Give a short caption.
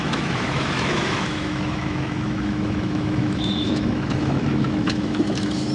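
Car engine and road noise heard from inside a moving car: a steady low hum.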